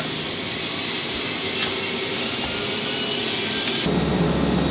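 Twin turboprop engines of a C-145A Combat Coyote heard from inside the cabin in flight, a steady drone. About four seconds in it changes abruptly to a louder, lower drone.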